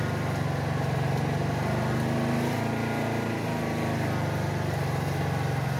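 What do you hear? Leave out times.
Kawasaki Teryx4 side-by-side's V-twin engine running at low speed while driving, its pitch stepping up and down a little with the throttle.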